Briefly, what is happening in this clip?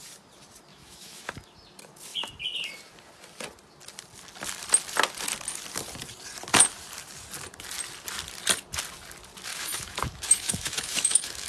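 Plastic bags crinkling and rustling as bagged items are picked up and handled, with sharp clicks and light knocks on the table and cardboard. A few scattered knocks come first.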